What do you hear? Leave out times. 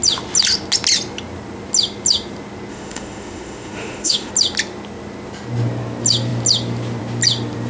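Pacific parrotlet chirping.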